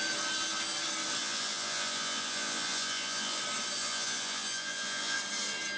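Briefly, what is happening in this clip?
Table saw ripping a small bark-covered pear log lengthwise.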